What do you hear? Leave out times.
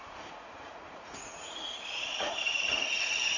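A train on the rails: first a steady tone with a few knocks.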